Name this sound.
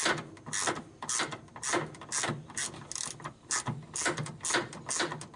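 ratchet wrench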